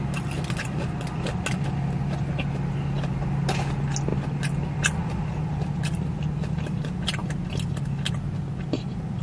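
A person chewing fried snack food, with scattered small wet mouth clicks at irregular moments, over a steady low hum.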